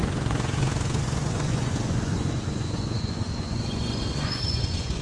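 Honda Click 125i scooter's single-cylinder engine running as it rides slowly, with a steady low rumble of wind and road noise.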